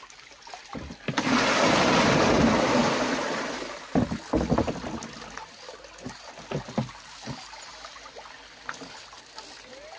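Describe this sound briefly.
Clothes being hand-washed in plastic basins of water: water dripping and splashing as the clothes are wrung and rinsed.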